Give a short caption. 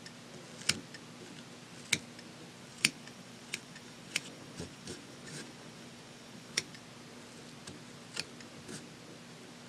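Small scissors snipping spun deer hair while a mouse fly is trimmed to shape.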